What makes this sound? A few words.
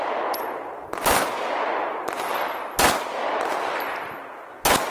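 pistol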